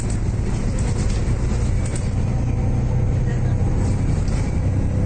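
Mercedes-Benz O530 Citaro city bus's diesel engine and ZF automatic gearbox running with a steady low hum as the bus drives, heard from the seat over the gearbox; the ZF gearbox is fairly quiet.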